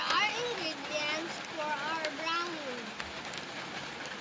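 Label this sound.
child speech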